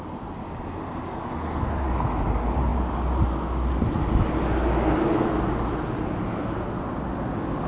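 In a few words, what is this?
traffic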